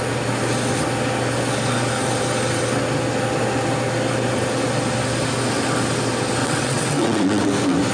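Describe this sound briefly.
Wood lathe running steadily with a hum and a thin high whine, its motor spinning the goblet blank while a cloth is held to it.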